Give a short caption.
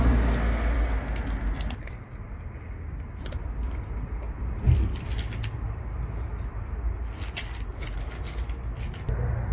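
A cat crunching dry kibble.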